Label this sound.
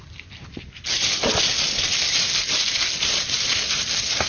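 food mixing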